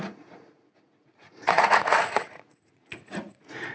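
Exterior deck screws rattling in a plastic box as a few are picked out, a short jingling burst followed by a few small clicks.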